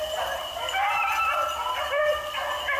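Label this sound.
beagle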